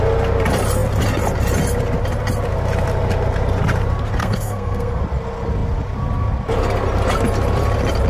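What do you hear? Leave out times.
Farm tractor's diesel engine running under load while pulling a mounted disc plough through dry ground, its pitch dipping and rising with the load. Repeated cracks and knocks come from the plough discs cutting through soil and roots.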